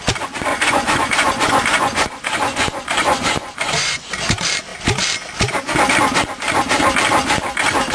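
McCormick-Deering Type M 1½ hp single-cylinder stationary gas engine running hit-and-miss: a few sharp, louder firing strokes spaced unevenly, with the valve gear and latch-out mechanism clattering steadily in between as it coasts on its flywheels.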